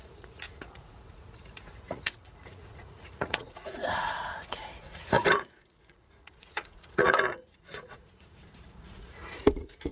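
Scattered small clicks, clinks and rustles of hands working at the oxygen sensor's wiring plug and clip under a car, with a few louder scraping bursts about halfway through.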